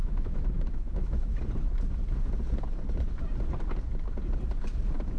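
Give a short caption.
Jeep driving slowly over a rocky off-road trail: a steady low rumble with wind buffeting the microphone, and scattered knocks as it goes over rocks.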